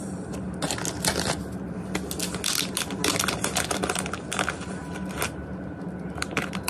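Crinkling and crackling of a small hamster-treat sample packet being handled, in irregular bunches of sharp crackles, thinning out past the middle and returning briefly near the end.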